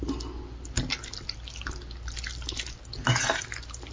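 Metal spoon mixing saucy bibimbap in a metal bowl: soft wet squishing with small clinks of spoon on bowl. Two sharper clinks come near the end.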